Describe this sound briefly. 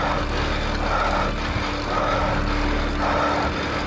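Steady road and wind noise from a moving road bicycle.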